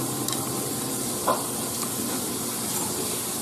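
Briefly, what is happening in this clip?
A metal spoon and chopsticks stirring rice-noodle soup in a ceramic bowl, with scattered light clinks against the bowl and soft liquid sounds.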